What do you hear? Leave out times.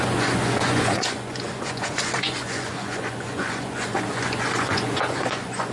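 Newborn puppies suckling from their mother dog: wet smacking and snuffling as they nurse, heard as many quick, irregular clicks.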